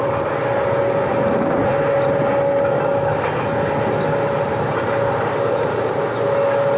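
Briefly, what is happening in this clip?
Insects chirping steadily over the fading rumble of a freight train moving off into the distance.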